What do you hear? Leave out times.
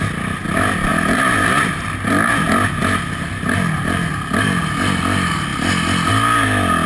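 Motocross dirt bike engine revving up and dropping back again and again as it is ridden.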